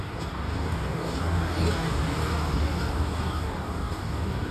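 A steady low rumble of street noise, with a hiss spread over the higher sounds and no distinct events.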